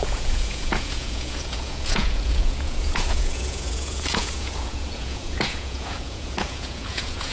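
Sharp, evenly spaced knocks of wood being struck, about one a second, over a low rumble that eases off about halfway through.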